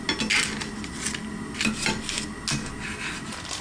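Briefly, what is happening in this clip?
Kitchen utensil scraping and tapping against a dish during food preparation.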